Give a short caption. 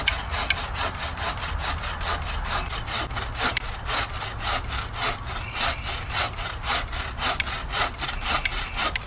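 Bucksaw with a 24-inch Fiskars blade in a homemade wooden frame cutting through a seasoned red oak log in steady, rhythmic back-and-forth strokes.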